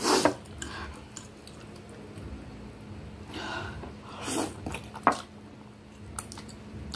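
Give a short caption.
Someone eating instant noodle soup: slurps of noodles and a metal fork scraping and clicking against a glass dish.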